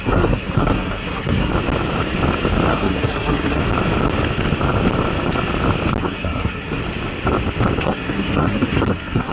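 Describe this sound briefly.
Wind rushing and buffeting on the microphone of a camera mounted on a moving scooter, with many irregular gusty thumps, over the steady running noise of the ride.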